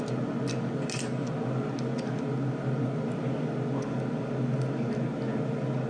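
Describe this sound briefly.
Small plastic toy car and its plastic pieces being handled: scattered faint clicks and rustles.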